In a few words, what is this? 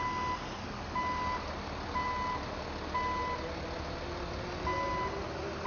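reversing alarm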